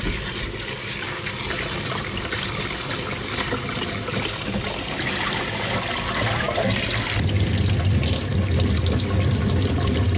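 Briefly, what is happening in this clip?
Tap water running into a stainless-steel sink bowl as hands rub and rinse garlic chives.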